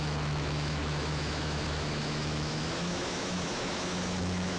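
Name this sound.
wind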